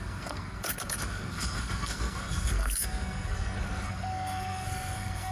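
Car keys jangling and clicking at the ignition of a 2010 Chevy Traverse, with a louder knock about two and a half seconds in. A steady thin tone starts right after the knock and holds, as the ignition is switched on.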